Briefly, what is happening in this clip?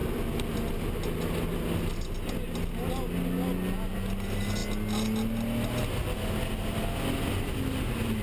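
Turbocharged BMW M3 straight-six, fitted with a stage 2 turbo kit, running hard at track speed, heard from inside the cabin. Its pitch climbs and drops back several times as it is driven through the gears and corners, over steady road and wind noise.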